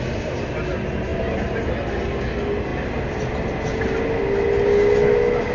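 Electric local train accelerating away from a station, heard inside the car: a low running rumble, joined from about three and a half seconds in by a motor whine that slowly rises in pitch as the train gathers speed.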